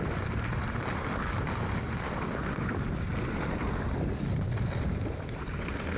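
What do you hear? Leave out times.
Wind rushing over the microphone while skis hiss and scrape over packed, groomed snow on a fast downhill run.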